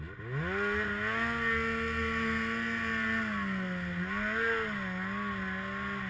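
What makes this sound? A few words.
snowmobile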